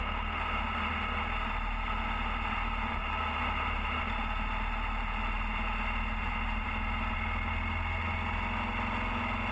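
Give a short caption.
Motorcycle engine running at a steady cruising speed, mixed with wind rushing past the camera.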